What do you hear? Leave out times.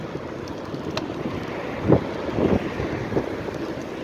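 Wind rushing over the microphone and tyre noise on asphalt while riding a road bike, with a few sharp clicks.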